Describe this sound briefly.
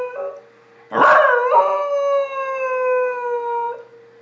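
A corgi howling over and over, each howl starting loud and sliding down in pitch, the later howls shorter and wavering.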